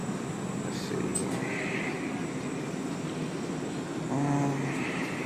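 Steady background hum and rush of a supermarket refrigerated aisle, the sound of the open cooler cases' fans and the store ventilation. A short low voice sound comes about four and a half seconds in.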